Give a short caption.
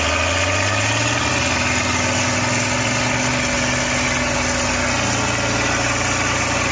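Antique farm tractor engine running steadily at low speed, with an even firing beat.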